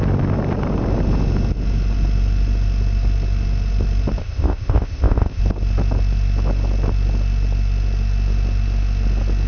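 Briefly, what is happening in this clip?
Large radio-controlled AS350 scale helicopter heard from a camera mounted on it: its motor and rotor run with a steady low hum and whine.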